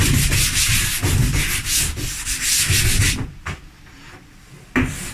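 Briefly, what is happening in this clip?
A cloth wiping a chalkboard clean in brisk back-and-forth strokes.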